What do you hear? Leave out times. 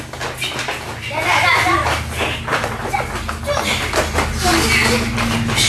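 People talking in the gym while exercising, with a few short knocks.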